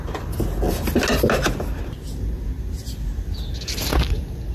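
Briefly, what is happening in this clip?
Hand tools and small metal parts clinking and clicking in a series of sharp, separate knocks.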